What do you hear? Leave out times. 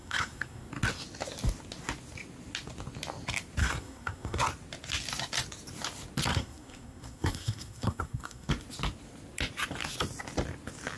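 A plastic CD jewel case, its paper booklet and the disc being handled.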